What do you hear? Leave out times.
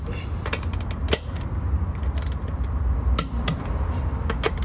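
Ratcheting torque wrench worked in short strokes on a wheel's lug nuts, tightening them by hand to torque spec.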